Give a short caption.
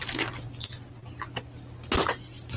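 Paper and card being handled on a craft table: a run of short, irregular rustles, crinkles and taps as sheets and cut pieces are picked up and moved, over a faint steady low hum.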